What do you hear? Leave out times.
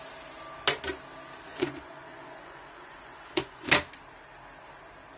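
Glass lid being set onto a metal wok, with a few sharp clinks and knocks.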